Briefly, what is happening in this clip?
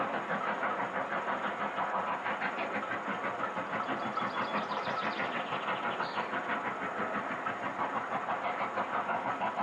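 LMS Black 5 4-6-0 steam locomotive working a train.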